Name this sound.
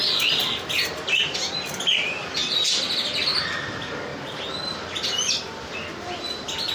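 bird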